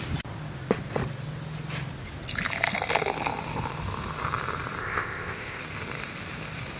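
A foaming dark drink poured into a glass, starting about two seconds in: a gushing pour whose pitch falls and then rises as the glass fills. A couple of sharp clicks come about half a second in.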